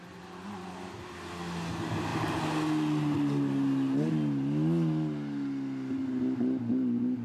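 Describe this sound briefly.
Race car engine revving hard through a cone slalom, its pitch climbing and falling again and again as the driver accelerates, lifts off and changes gear between the cones, with tyre squeal.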